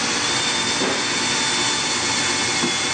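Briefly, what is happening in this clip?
Milwaukee cordless drill running a step bit through the truck's sheet-metal fender, enlarging bolt holes: a steady motor whir and cutting noise.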